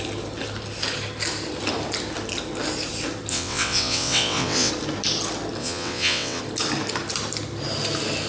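Close-up mukbang eating sounds: wet chewing and lip-smacking, a string of short sharp clicks that is busiest and loudest past the middle.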